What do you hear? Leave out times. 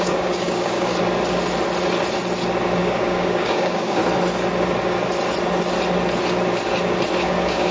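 Bench belt/disc sander running with a steady motor hum while a cast epoxy jewel is pressed against the moving belt, the grinding noise coming and going in short strokes as the surface is abraded to a matte, frosted finish.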